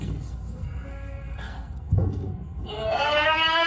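Saanen doe bleating while straining in labor as her kid is pulled out: a short faint bleat about a second in, then one long, loud bleat starting about three seconds in. A dull thump just after two seconds.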